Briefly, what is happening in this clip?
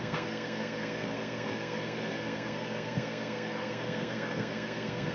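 A steady machine hum in the room, with a few faint light clicks.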